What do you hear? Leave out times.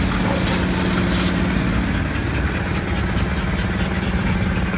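A whelping mother dog panting steadily, with a constant low hum underneath.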